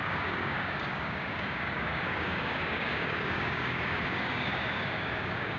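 Steady road traffic on a busy multi-lane city boulevard: a continuous wash of car engines and tyres passing below.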